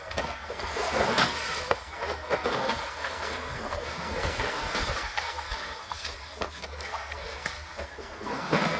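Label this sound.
elephant wading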